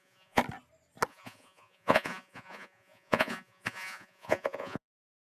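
Knocks and clatters of things being handled and set down on a kitchen worktop close to the microphone, about six sharp bumps in five seconds. The sound cuts off suddenly near the end.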